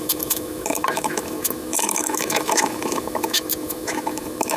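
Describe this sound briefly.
Plastic LEGO bricks clicking and clattering as they are picked from a loose pile and pressed onto a baseplate: irregular sharp clicks, some in quick clusters, over a faint steady hum.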